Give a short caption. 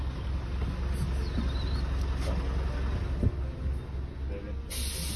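City bus engine idling with a steady low rumble, heard from inside the bus at the door.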